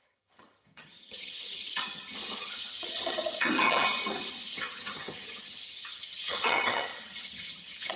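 Pots, pans and utensils clattering in a kitchen over a steady hiss that starts about a second in, with the loudest clatters around three and a half and six and a half seconds in.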